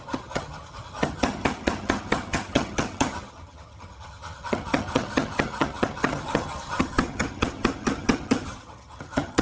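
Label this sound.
hammer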